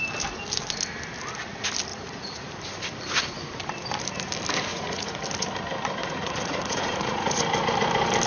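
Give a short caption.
A nylon cast net being lifted and shaken out by hand over the ground: the mesh rustles and its lead sinkers click and rattle.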